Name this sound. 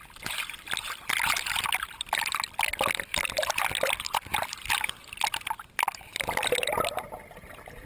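water splashing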